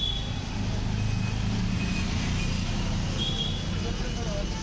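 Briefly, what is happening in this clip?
Steady rumble of road traffic with background voices, and brief horn toots a few times.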